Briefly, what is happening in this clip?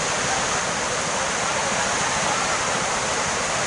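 Steady rush of a large waterfall and the fast, shallow white water pouring over the rock shelf below it.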